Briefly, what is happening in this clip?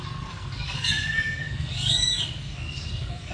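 Several birds chirping and whistling, many short rising and falling calls overlapping, over a steady low hum.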